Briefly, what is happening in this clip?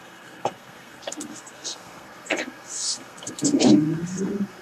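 Computer mouse clicks, scattered and irregular, as interface panels are opened and collapsed one after another.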